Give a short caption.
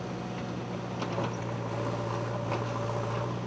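JCB 3DX Xtra backhoe loader's diesel engine running steadily under load while the backhoe digs and loads stone and mud, with a few short clunks from time to time.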